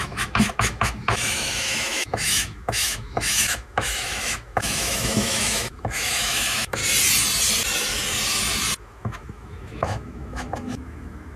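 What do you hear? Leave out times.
Soft chalk pastel sticks scratching and rubbing on paper. After a quiet start come longer rubbing strokes, mixed with runs of quick, short scratchy strokes.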